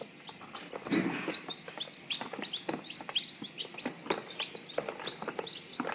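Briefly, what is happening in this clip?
A brood of newly hatched Orpington chicks peeping without a break.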